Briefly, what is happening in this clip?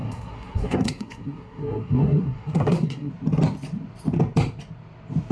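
Large tailor's shears cutting through folded fabric: a run of sharp, irregular snips as the blades close.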